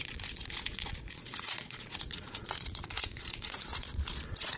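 Crinkly packaging around a trading card being torn open and handled, with a run of irregular crackles and rustles.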